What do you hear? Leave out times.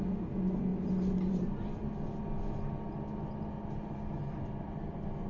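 Higer KLQ6129GQ2 diesel city bus running, heard from inside the cabin.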